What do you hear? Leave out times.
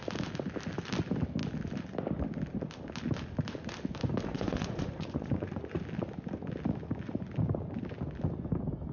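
Many fireworks and firecrackers going off at once across a city, a dense, unbroken crackle of pops and bangs with no single burst standing out.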